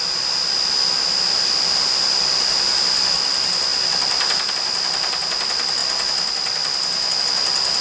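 Bridgeport milling machine spindle running with a steady high-pitched whine while its cutter skims about six thousandths off the face of a Predator 212 Hemi cylinder head. A fine rapid ticking joins about two and a half seconds in.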